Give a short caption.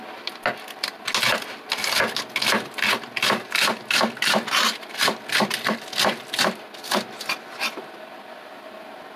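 Kitchen knife chopping leek on a wooden cutting board.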